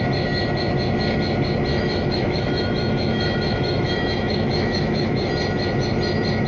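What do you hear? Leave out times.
Ex-Army EMD GP7L diesel-electric locomotive's two-stroke V16 engine running steadily, heard up close from the walkway beside its long hood, with a steady high whine over the engine noise.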